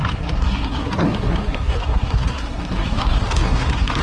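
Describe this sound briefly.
Wind buffeting the microphone of a moving handheld camera, a steady low rumble, with scattered crackles and knocks throughout.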